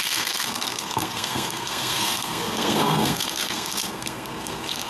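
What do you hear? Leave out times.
Baking parchment crinkling and rustling as a sheet of freshly baked buns resting on it is handled.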